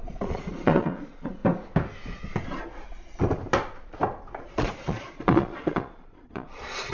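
Books and objects being handled on wooden bookshelves: a run of irregular knocks and thumps as they are pulled out, moved and set back, with a brief rustle near the end.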